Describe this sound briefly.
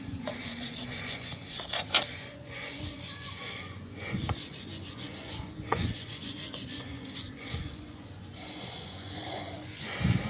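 Steel wire brush scrubbing a rusty motorcycle drive chain to take the rust off, in irregular scraping strokes with a few sharper ones.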